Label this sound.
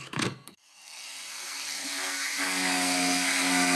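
jigsaw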